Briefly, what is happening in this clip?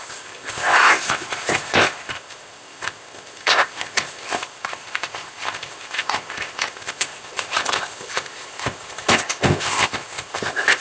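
Irregular clicks, taps and knocks of an HP Stream 13 laptop's plastic case being handled on a bench: pressed, opened, laid flat and turned over.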